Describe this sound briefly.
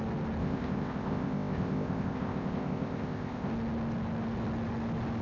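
Running noise inside a 103 series electric train carriage: the steady hum of the traction motors and gearing over the rumble of the wheels on the rails. The pitch of the hum shifts slightly a few times.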